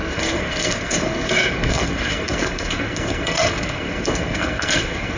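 Wire whisk stirring seafood through a thick white sauce in a pan, giving faint, irregular clicks and ticks of the wires against the pan, one a little sharper about two-thirds of the way through.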